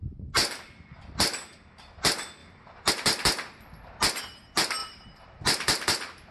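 Kalashnikov USA KP9 9mm pistol firing about a dozen semi-automatic shots at an uneven pace, some in quick pairs and triples.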